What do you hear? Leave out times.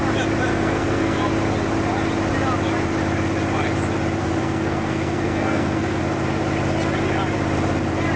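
Motorboat engine running steadily under way, a loud, even drone with several low pitched tones over the rush of wind and water.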